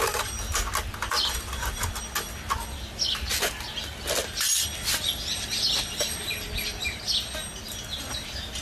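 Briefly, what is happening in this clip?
Small metal stove parts and hand tools clicking and clanking as an old portable gas stove is worked on by hand.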